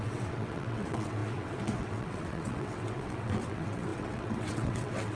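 Puppy's claws clicking and scratching on a plastic toddler slide as it climbs about, with one sharper knock about halfway through, over a steady low hum.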